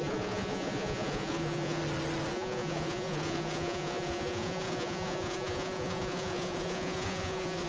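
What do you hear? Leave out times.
Off-road race truck engine heard from its onboard camera, running hard at near-constant high revs over the rush of wind and track noise.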